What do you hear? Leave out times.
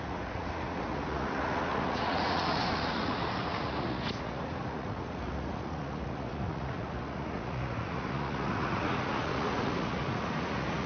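Road traffic.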